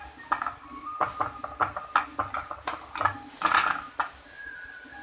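Knife clicking and scraping against a metal idli plate as steamed idlis are prised out of their moulds: a quick run of light metallic taps, loudest a little under four seconds in.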